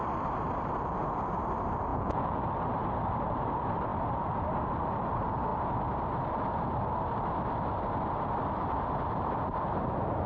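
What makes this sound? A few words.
river rapids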